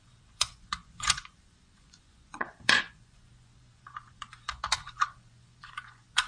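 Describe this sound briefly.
Irregular sharp plastic clicks and clacks as AA batteries are pried out of a plastic battery holder with a screwdriver and the meter's plastic case is handled, with a few louder snaps as batteries pop free.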